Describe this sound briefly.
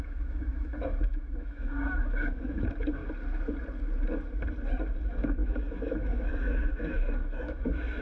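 Sailing keelboat under way: wind buffeting the microphone and water rushing along the hull, with scattered clicks and knocks from deck gear as the crew handle lines and a winch.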